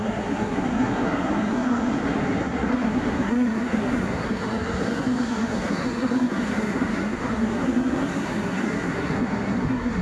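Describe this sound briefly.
EP07 electric locomotive and its passenger coaches rolling past close by: a loud, steady rumble of wheels on rail, loudest as the locomotive goes by, with a high, steady squeal from the running gear ringing through as the coaches follow.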